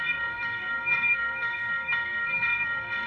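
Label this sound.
crossing bell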